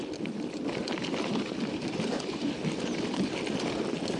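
Scott Montana mountain bike being ridden over a very rough, broken road: the tyres rumble steadily while the bike rattles and clatters with many short sharp knocks as it jolts.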